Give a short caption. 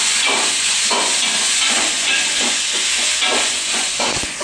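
Mutton, shallots and tomatoes sizzling in an aluminium pot while a metal spoon stirs and scrapes against the pot in irregular strokes over a steady hiss of frying.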